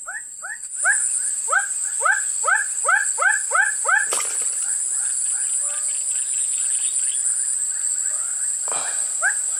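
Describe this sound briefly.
Wild animal calls.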